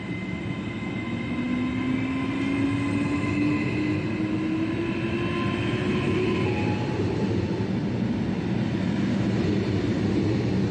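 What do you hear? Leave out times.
Trenitalia Hitachi Rock (ETR 521) double-deck electric train pulling along the platform.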